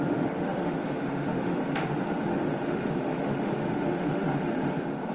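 Countertop blender running steadily on low speed, its motor whirring as it blends a cherry mixture with sparkling water.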